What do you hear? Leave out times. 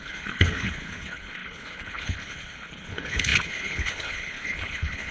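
Honda CRF trail bike's single-cylinder engine running at low revs as it rides slowly over a rocky lane.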